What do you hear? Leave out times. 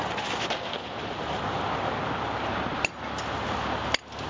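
Fire engine's diesel engine running at idle, a steady rumble, with a few sharp knocks and clicks scattered through it.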